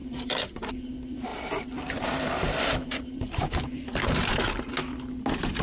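Handling noises from toy packaging and the tabletop: a sharp knock about half a second in, then bursts of rustling and clattering around two to three and four to five seconds in.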